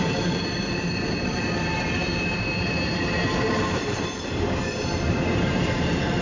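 Double-stack intermodal freight train passing close by: steel wheels rolling over the rails in a continuous loud rumble, with steady high-pitched ringing tones from the wheels and rails layered on top.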